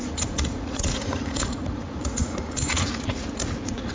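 Clay poker chips clicking as they are handled and stacked at the table: a scatter of sharp, irregular clicks over a faint steady low hum.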